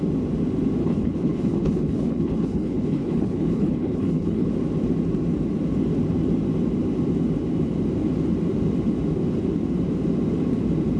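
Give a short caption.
Cabin noise of a Boeing 737-500 climbing out just after takeoff: its CFM56-3 turbofans at climb power and the rushing air make a steady low roar, heard from a seat over the wing, with a faint steady whine above it.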